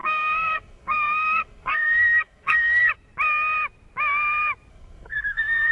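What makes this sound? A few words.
eagle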